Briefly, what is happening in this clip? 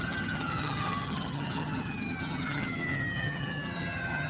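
A procession of Harley-Davidson motorcycles rumbling past at parade speed. A siren wails over them in slow rising and falling sweeps.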